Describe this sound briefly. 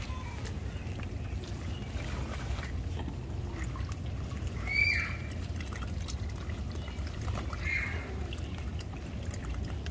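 Water trickling and pouring into a small yard drain through a green plastic raised atrium dome drain cover.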